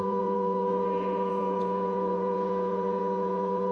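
Pipe organ holding a sustained chord: several notes sound together at a steady, unchanging level.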